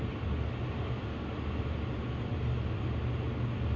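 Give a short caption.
Steady low hum with an even hiss over it, the constant background noise of a large indoor riding arena, with no clear hoofbeats on the soft sand footing.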